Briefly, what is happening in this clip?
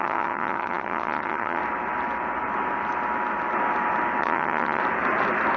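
Portable AM radio's speaker giving heavy static hiss.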